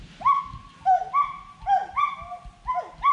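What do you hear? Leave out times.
A gibbon singing: a loud rising whoop.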